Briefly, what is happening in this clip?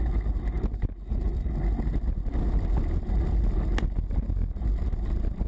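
Loud, steady rumble of wind and vibration on a mountain bike's action-camera microphone as the bike rides a dirt forest trail, with a few sharp knocks from bumps.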